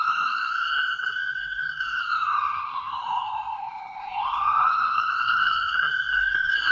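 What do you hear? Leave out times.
Emergency vehicle siren.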